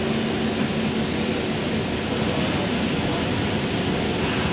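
Leyland BS-III bus's turbocharged diesel engine running steadily on the move, its turbocharger rushing over the engine noise, heard from inside the bus.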